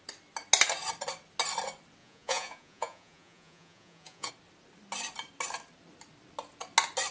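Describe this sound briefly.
A metal teaspoon stirring coffee grounds, sugar and water in a stainless steel cezve, clinking and scraping against the pot's sides in quick runs with short pauses.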